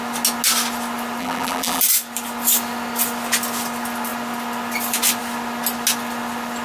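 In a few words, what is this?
metal tools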